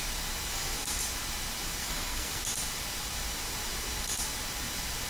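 Computer mouse button clicked four times, about one and a half seconds apart. Each click is a quick press-and-release pair of ticks, heard over a faint steady hum.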